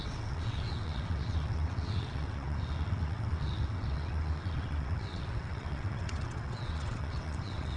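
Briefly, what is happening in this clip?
Outdoor ambience: small birds chirping in short, scattered calls over a steady low rumble, with a faint steady high-pitched tone underneath.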